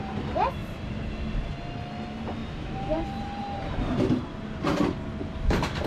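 Plastic toys clattering and knocking in a plastic storage bin as they are handled, several sharp rattles from about two-thirds of the way in, over a steady low rumble.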